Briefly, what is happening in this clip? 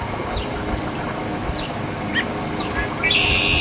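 A small bird calling.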